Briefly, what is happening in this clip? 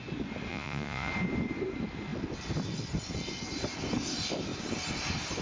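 Case 430 skid steer's diesel engine running under load, its pitch rising and falling as the machine drives and turns.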